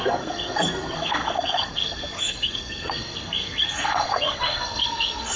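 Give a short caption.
Night chorus of frogs and insects: a dense, rapid high pulsing trill over a steady high drone, with scattered lower calls.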